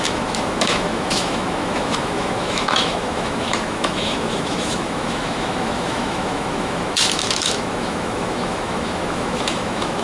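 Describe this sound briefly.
Scattered light clicks and taps of kitchen utensils and dishes being handled, over a faint steady hum.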